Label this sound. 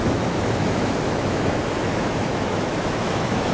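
ocean waves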